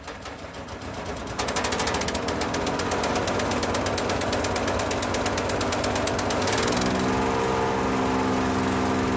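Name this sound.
wood chipper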